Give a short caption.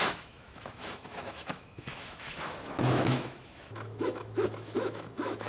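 Sheet vinyl flooring being unrolled and slid across a plywood panel, rustling in two loud swishes.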